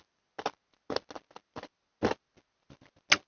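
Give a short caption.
Close-up chewing of a crisp piece of pickled carrot: a string of short, irregular crunches. The crunch shows the fish-sauce pickle has stayed very crisp.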